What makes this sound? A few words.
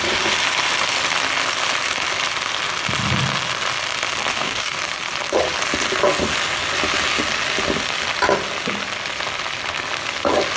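frying food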